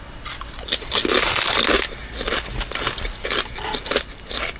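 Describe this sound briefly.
Kettle-cooked potato chips crunching as they are bitten and chewed: runs of sharp, crisp crunches with short pauses between mouthfuls.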